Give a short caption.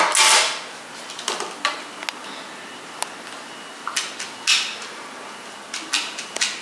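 Plastic toys, among them a toy phone, being picked up and handled by a toddler on a glass tabletop: scattered clicks and knocks.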